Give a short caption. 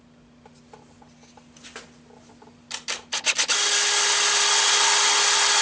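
Cordless drill with a 1/8-inch bit drilling a small hole into a lathe's metal headstock, a pilot hole for a 6-32 tap. A few faint clicks.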